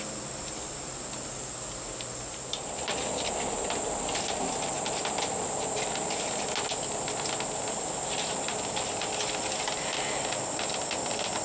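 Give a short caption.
Knocks and clatter of a cast-iron grill grate and cookware being handled over a cinder-block firebox.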